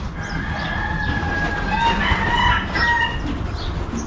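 A rooster crowing in the background, two long drawn-out calls, the first starting about half a second in and the second about two seconds in, over a steady low rumble.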